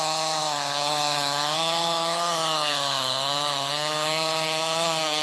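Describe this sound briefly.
Bosco 5880 two-stroke chainsaw cutting through a teak log at high revs.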